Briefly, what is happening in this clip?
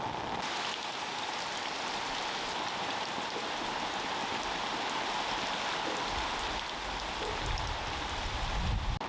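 Heavy rain pouring steadily, its tone changing abruptly several times.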